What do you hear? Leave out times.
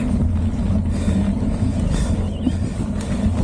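Wind buffeting a bike-mounted action camera's microphone, a steady low rumble, over the knobby tyres of a mountain bike rolling down a dirt trail, with a few short rattles and clicks from the bike over bumps.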